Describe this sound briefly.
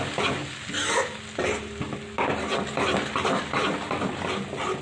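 Ground onion-coconut masala paste sizzling as it fries in hot oil in a kadhai, with a steel ladle stirring it and repeatedly scraping and knocking against the pan.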